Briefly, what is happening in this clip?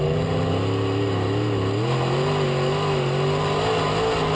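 In-car sound of a dirt-track race car's engine running hard at racing speed.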